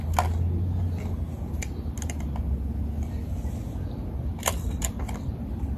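Plastic toy doctor-kit pieces clicking and clattering as they are fitted into a plastic carry case. The light clicks come singly, with a few close together about four and a half seconds in, over a low steady hum.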